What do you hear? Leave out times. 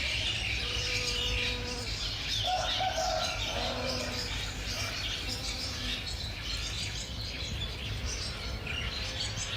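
Many small birds chirping at once in a steady, busy chorus. Now and then a brief lower sound stands out.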